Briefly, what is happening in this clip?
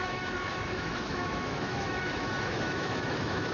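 A horn held down in one steady tone while a damaged multi-storey concrete building collapses.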